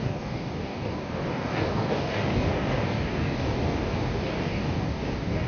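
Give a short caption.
Atlantic surf breaking on black volcanic rocks: a continuous rush of crashing waves and churning foam.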